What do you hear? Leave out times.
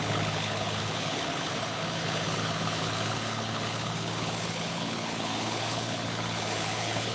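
International Harvester farm tractor's diesel engine running hard under full load as it drags a weight-transfer pulling sled over dirt, with a steady low engine note.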